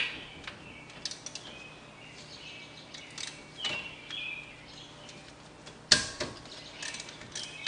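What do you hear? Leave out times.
A few isolated metal clicks and knocks from wrenches working the front brake caliper's top mounting bolt as it is loosened.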